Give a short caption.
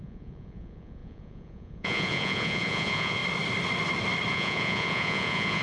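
Low rumble of F-16 fighter jets flying at a distance.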